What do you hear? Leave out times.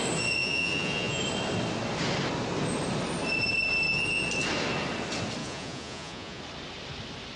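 Colliery steam winding engine running through a hoist.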